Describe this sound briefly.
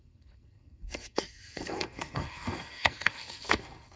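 A picture book's paper pages being turned and handled.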